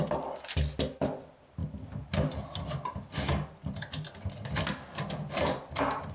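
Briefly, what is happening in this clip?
Metallic clicks, clacks and rattles of a 1930s Remington-built Remie Scout portable typewriter being taken apart by hand: keys and typebars jostled, screws worked with a screwdriver, parts handled.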